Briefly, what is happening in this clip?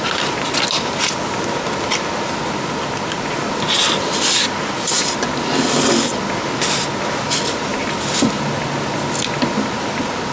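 Soft handling sounds of die-cut card pieces and metal tweezers: scattered small clicks and brief paper rustles.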